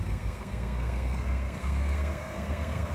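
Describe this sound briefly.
Volvo FM12 truck's 12-litre six-cylinder diesel engine running, its revs rising and falling several times.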